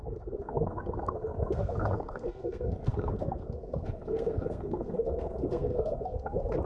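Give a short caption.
Shallow stream water rushing and gurgling as heard by a camera held underwater, a steady churning with many small scattered clicks.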